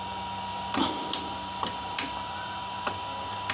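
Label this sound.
push button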